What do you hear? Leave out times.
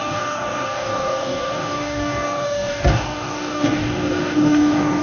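Steady hum of a hydraulic baler's power unit (electric motor and pump) running.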